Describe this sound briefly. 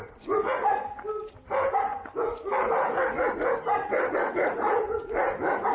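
Dogs barking and yelping in long, rapid runs, breaking off briefly a few times. The barking comes as the dog meets other dogs.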